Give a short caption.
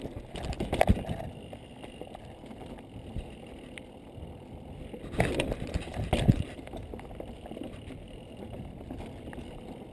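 Mountain bike ridden fast down a dirt trail: tyres rumbling on the dirt, with frequent knocks and rattles from the bike over bumps.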